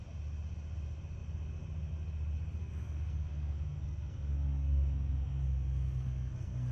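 Low outdoor rumble that swells about four and a half seconds in, under faint steady chirring from crickets.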